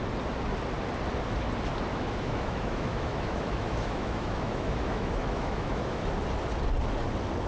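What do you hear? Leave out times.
Shallow creek water running steadily over rocks.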